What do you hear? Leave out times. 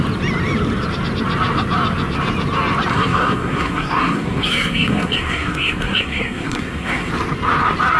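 Many wild birds calling at once, a dense mix of overlapping chirps and honking calls that comes and goes in waves.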